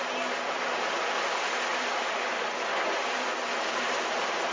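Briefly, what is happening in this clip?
Steady rush of sea water along the hull of a moving catamaran, with wind on the microphone and a faint low hum from the boat beneath.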